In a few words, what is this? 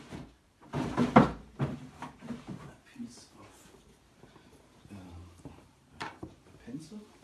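handling noise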